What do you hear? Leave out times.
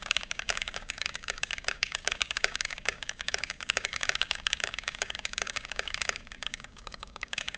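Fast typing, about 122 words a minute, on a KBD67 MkII mechanical keyboard with lubed Gateron Yellow linear switches and doubleshot ABS keycaps.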